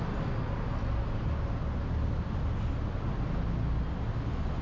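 Steady low rumble of road traffic and engines, even throughout with no distinct events.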